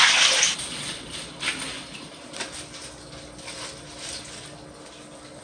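Water splashing in a home aquarium for about a second at the start, followed by a few faint short splashes or drips.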